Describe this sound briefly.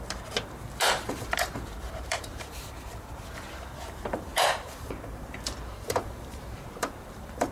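Scattered clicks, knocks and plastic rattles of engine-bay parts, such as the air filter housing and its lid, being handled and snapped back into place by gloved hands. A few knocks stand out sharply, spread through the whole stretch.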